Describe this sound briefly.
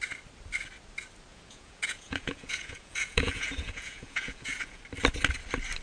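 Hard, crusted snow crunching and scraping under a person moving on it barefoot and shirtless.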